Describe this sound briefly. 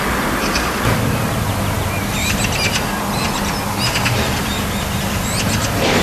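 Small birds chirping in quick short calls over a steady low hum.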